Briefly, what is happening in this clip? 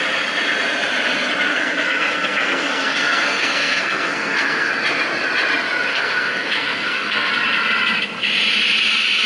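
Steam locomotive sounds from the DCC sound decoder in a model GWR 14xx tank engine, chuffing and hissing through its small speaker, mixed with the running noise of model wagons on the track.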